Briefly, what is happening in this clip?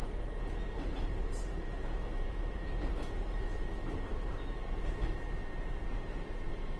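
Interior running sound of an Akechi 100-class diesel railcar descending a steep grade with its converter brake (hydraulic retarder) held on, engine and transmission working against the downhill run.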